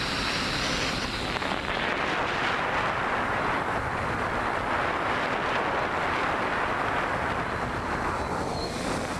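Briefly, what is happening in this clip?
TBS Discovery quadcopter's motors and propellers buzzing, heard from the GoPro on board, with wind on the microphone.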